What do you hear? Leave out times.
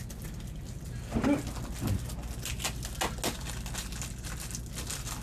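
Plastic packaging crinkling and rustling, with scattered sharp clicks and knocks, as card supplies such as top loaders are rummaged through and unwrapped.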